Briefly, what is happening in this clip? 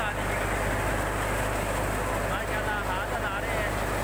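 Tractor-driven wheat thresher running, a steady mechanical drone with a constant low hum.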